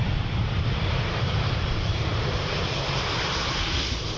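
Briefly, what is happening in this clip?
Airbus A320-family airliner's jet engines running as the aircraft passes, a steady loud jet noise.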